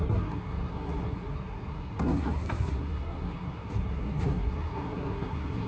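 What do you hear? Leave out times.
Freightliner Econic garbage truck with a McNeilus rear-loader body working its route.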